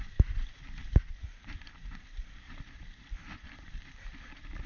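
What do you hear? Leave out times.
Bicycle ridden along a bumpy dirt trail: frequent irregular knocks and rattles as it rolls over the ground, over a low rumble.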